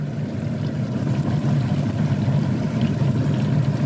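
Cornstarch-coated chicken pieces frying in hot oil in a small pan: a steady sizzle and crackle of bubbling oil.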